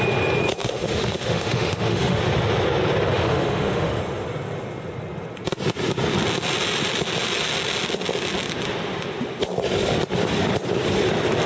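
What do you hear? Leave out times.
Aerial fireworks going off in rapid succession: a dense barrage of bangs and crackling bursts.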